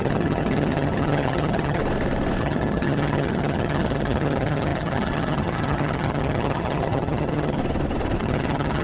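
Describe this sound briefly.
Helicopter in flight heard from inside its cabin: steady rotor and engine noise with a thin, steady whine above it.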